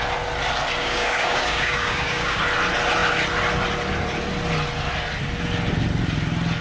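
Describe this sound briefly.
Eurocopter EC135 twin-turbine helicopter hovering low.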